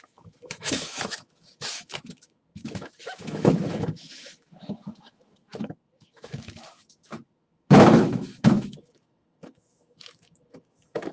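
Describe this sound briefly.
Trading-card boxes and packs being handled and unpacked on a table: irregular rustling, scraping and cracking.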